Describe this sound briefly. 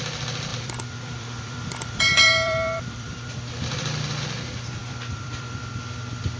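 Industrial sewing machine running with a steady motor hum as vinyl edging is fed under the needle, with a few light clicks.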